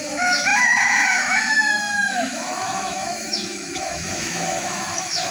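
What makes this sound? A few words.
rooster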